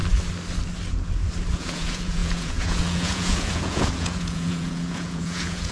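Wind rumbling on the microphone over a faint steady hum, with scattered rustles and one sharper rustle or knock about three and a half seconds in.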